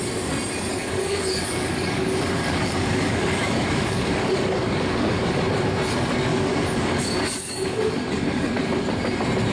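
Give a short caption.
Double-stack intermodal container train's well cars rolling past: loud, steady rumble of steel wheels on rail.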